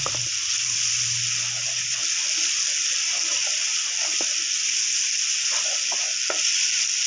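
Onion-tomato masala sizzling and bubbling in a pot, wet from a splash of water added to keep the spices from sticking, as a spoon stirs it and knocks against the pot a few times. A low hum stops about two seconds in.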